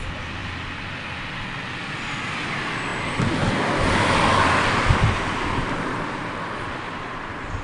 Penn Grove Rd, Hereford, UK - Birds battling traffic
Birds struggling to be heard over traffic.
England, United Kingdom, 28 December 2019, 17:00